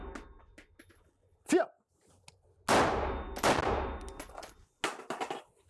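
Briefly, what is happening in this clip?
AR-15 rifle gunfire.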